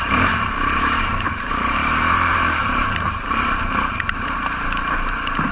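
Single-cylinder four-stroke trail motorcycle riding a rough dirt lane, its engine note rising and falling with the throttle. A few sharp clicks come through, mostly in the second half.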